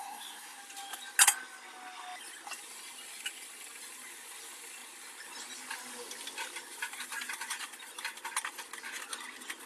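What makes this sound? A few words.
spatula stirring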